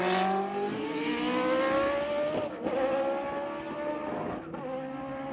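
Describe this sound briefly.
Historic Formula 2 single-seater race cars accelerating past on track. Their engine notes rise in pitch and drop back at each upshift, several times, with more than one car heard at once.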